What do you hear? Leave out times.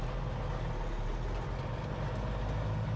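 Detroit Diesel engine of a Peterbilt 379 truck running at a steady engine speed, a deep even drone.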